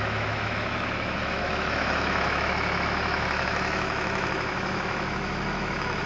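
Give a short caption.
Ford 4610 tractor's three-cylinder diesel engine running as the tractor is driven and slid around on snow, its revs swelling and easing a little a couple of times.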